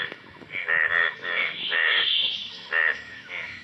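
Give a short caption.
A chorus of breeding male Indian bullfrogs, yellow in their mating colours, calling in a rain-filled pond.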